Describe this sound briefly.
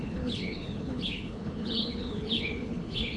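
Honey bees buzzing among the flowers, a low steady hum.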